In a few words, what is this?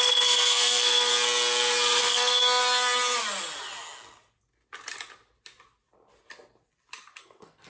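power tool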